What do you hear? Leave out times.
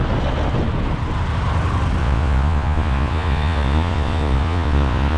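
Wind rushing over the microphone on a moving motorbike, with the motorbike's engine and the surrounding road traffic running underneath.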